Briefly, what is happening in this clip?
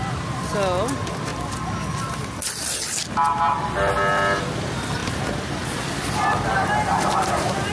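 Busy street traffic of motorbikes and cars, a constant engine rumble.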